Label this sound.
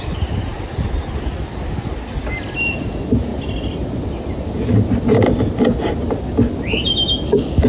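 wind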